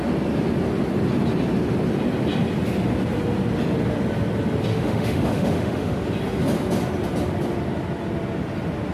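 Osaka Metro 20 series subway train running, a steady rumble of wheels on rail with faint steady tones from its Mitsubishi VVVF inverter-driven motors. There are a few short knocks around the middle, and it gets slightly quieter near the end.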